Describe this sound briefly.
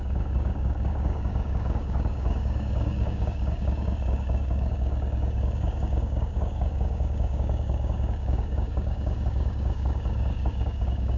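Harley-Davidson Dyna's 124ci S&S V-twin engine running at low speed with a steady low note while the bike rolls slowly and comes to a stop.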